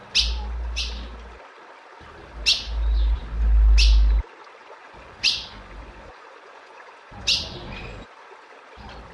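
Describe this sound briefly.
Female azulão (ultramarine grosbeak) calling over and over.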